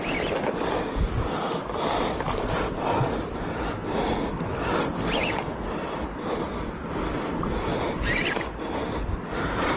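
Shallow seawater sloshing and splashing around wading legs, with rubbing and scraping handling noise on the camera and a low thump right at the start.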